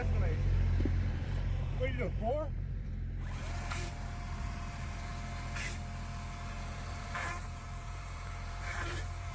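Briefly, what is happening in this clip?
A DeWalt 60-volt brushless battery chainsaw cutting through a large ash log, its motor whining in and out of the cut. A tractor engine idles underneath with a steady low hum.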